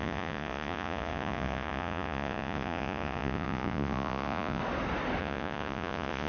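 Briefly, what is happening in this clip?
Street traffic: cars running and passing, a steady rush that swells and eases as vehicles go by.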